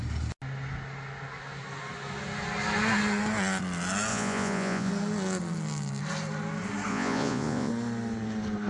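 A Yugo race car idles for about a second, then the sound cuts abruptly. After the cut, a race car engine revs hard on the circuit, its pitch climbing and dropping again and again with throttle and gear changes.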